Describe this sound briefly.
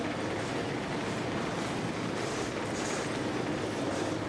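Escalator running: a steady mechanical rumble with irregular clicks and rattles from the moving steps.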